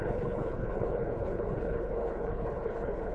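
Helicopter flying past low overhead: a rapid low rotor beat under a steady turbine whine.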